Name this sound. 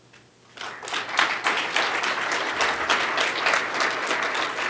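applause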